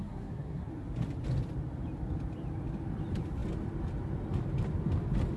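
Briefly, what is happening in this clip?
Car driving slowly, heard from inside the cabin.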